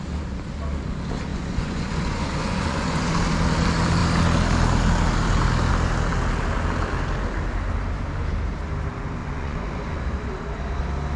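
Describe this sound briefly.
Street traffic.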